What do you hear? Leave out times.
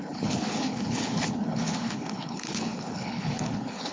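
Rustling and crackling of leaves and grass as a hand brushes through the plants in a fabric polybag planter close to the microphone, with a few sharp clicks.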